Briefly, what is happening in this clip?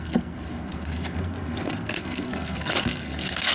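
Clear plastic wrapping crinkling and tearing as it is pulled off a magazine by hand.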